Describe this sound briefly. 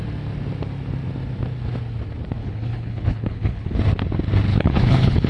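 Kawasaki ER-6n's 649 cc parallel-twin engine running while the motorcycle is ridden, its pitch rising and falling with the throttle.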